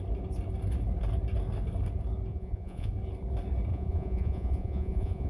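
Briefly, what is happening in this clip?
Airbus A320-200 cabin noise while taxiing: a steady low rumble from the engines at taxi power and the wheels rolling over the taxiway, with a faint steady hum above it.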